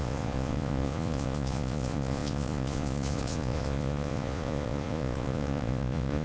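A steady low background rumble, with faint light ticks of salt and pepper being shaken onto a raw pork loin.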